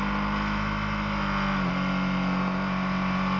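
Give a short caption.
Ducati 1299 Panigale S's L-twin engine running hard on track, heard from an onboard camera with wind rush.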